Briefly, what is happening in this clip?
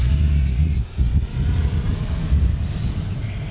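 3DR Solo quadcopter's propellers buzzing in flight, the pitch wavering up and down as the motors speed up and slow to steer.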